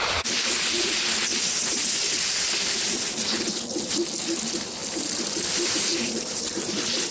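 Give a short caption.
Water running and splashing steadily in a backyard pond setting.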